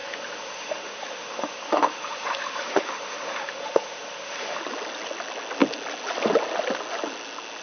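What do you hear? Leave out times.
Canoe paddling.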